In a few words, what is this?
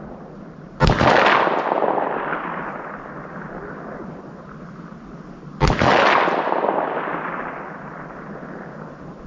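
revolver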